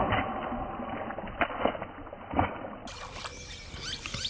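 A released bass splashing into the water, followed by a few short knocks, the loudest a sharp thump near the middle.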